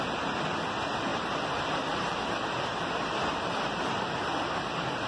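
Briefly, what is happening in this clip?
Waterfall pouring into a plunge pool, a steady rush of falling water.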